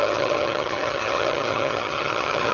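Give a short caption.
Wet cable granulator running steadily: a continuous mechanical drone with steady whining tones, with water spraying over its separating table.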